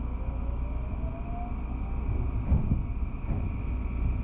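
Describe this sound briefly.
Electric commuter train leaving the station. A few knocks as the doors shut.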